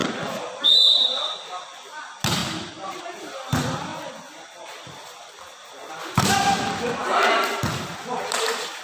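Volleyball rally: a short whistle blast about a second in, then the sharp thuds of the ball being struck, about three hits, under players' shouting voices.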